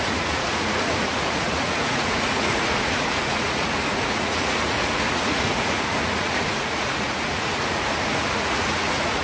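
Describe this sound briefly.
Heavy rain falling: a steady, even hiss of rain that does not let up.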